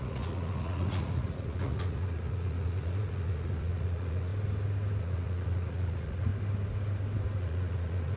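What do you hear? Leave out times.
Mitsubishi Elept traction elevator car travelling down, heard from inside the cab as a steady low hum with an even rushing noise.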